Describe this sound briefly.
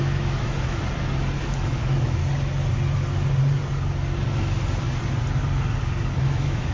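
A 150 hp outboard motor running steadily at trolling speed, a constant low engine hum over the rushing hiss of the boat's wake.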